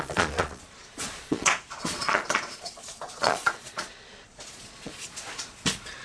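Scattered knocks and clinks of hand tools and small metal parts being set down and picked up on a workbench, one sharp knock every second or so.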